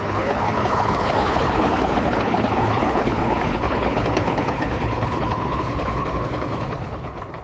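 Caterpillar 953D track loader working nearby: engine running loud and steady with a wavering whine over it, fading away in the last second.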